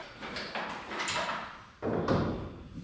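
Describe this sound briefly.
Nailing blocks into the top of a wood stud wall: a few sharp, irregular knocks.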